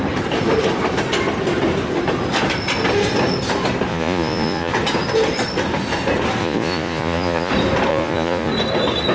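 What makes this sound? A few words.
freight train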